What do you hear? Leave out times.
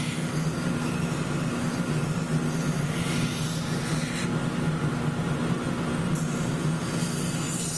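Oscillating spindle drum sander running with a dust extractor, a loud steady machine hum. The hiss of the wooden spoon being pressed against the sanding drum comes and goes several times.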